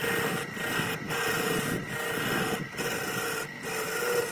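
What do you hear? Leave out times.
Wood lathe turning a tiered wooden fruit dish while a hand-held turning tool scrapes and cuts into the spinning wood in repeated strokes, throwing shavings, over a steady high whine.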